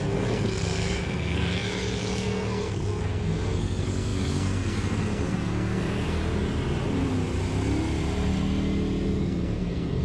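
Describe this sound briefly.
Off-road vehicle engine at hard throttle, as at a mud bog run. It holds a low, steady note.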